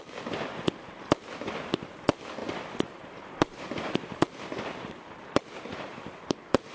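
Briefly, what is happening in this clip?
A 49-shot, 30 mm consumer fireworks battery (Piromax PXB3625 'Pegasus' cake) firing its shots in a steady run.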